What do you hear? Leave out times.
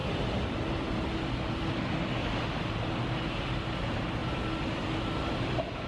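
Heavy diesel construction machinery running on a demolition site: a loud, steady engine drone. A repeated high beeping comes and goes over it.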